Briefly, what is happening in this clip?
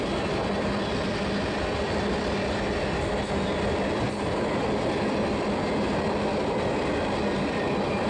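Freight cars of a manifest train rolling past close by: a steady, loud rumble of steel wheels on rail.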